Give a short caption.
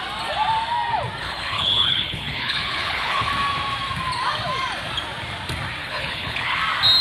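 Indoor volleyball rally in a large, echoing gym: sharp ball contacts and players' shouted calls over crowd chatter.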